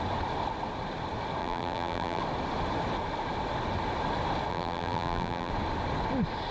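River rapids: fast, shallow water rushing steadily and loudly.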